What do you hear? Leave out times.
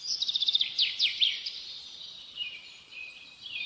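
A songbird singing.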